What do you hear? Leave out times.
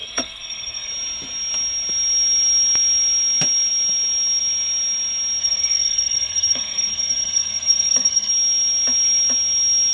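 Metal trays and utensils clattering and knocking, over a steady high-pitched whine.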